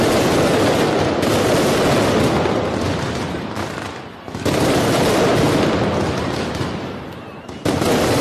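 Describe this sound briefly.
Fireworks display: a dense, continuous barrage of bangs and crackles.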